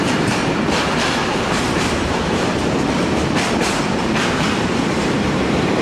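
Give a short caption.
Container freight train rolling past close by: a steady loud rumble of steel wheels on rail, broken by repeated clicks as the wagons' wheelsets pass over rail joints.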